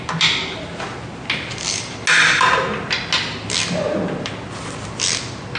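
Hand socket wrench working the oil-pan bolts of an engine: a string of irregular sharp metallic clicks and clinks, the loudest about two and a half seconds in.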